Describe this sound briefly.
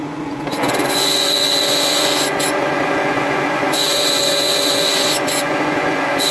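Metal lathe running, with a cutting tool turning the V-grooves of a belt pulley: a steady machine hum with a high whine that cuts out and returns several times.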